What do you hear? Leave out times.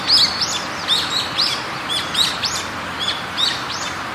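Birds chirping and singing.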